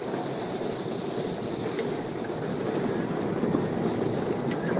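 Bad Boy Buggy off-road cart travelling over a gravel-and-dirt trail: a steady noise of tyres on loose gravel and the cart rattling, growing slightly louder toward the end.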